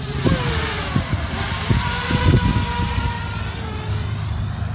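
A small quadcopter drone flying past overhead, its propeller whine sliding slowly down in pitch as it goes by. Several low thumps land on the phone's microphone, the loudest about two and a half seconds in.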